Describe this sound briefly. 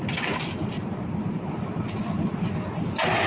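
Foil-covered metal baking tray going into a hot oven.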